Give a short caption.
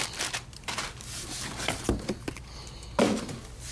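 Cardboard box and plastic wrap being handled: scattered thunks and knocks against the box, with short rustles of plastic.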